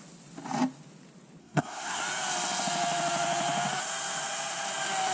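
A sharp click about one and a half seconds in, then loud machinery running steadily: a rushing noise with a whine that rises briefly and then holds.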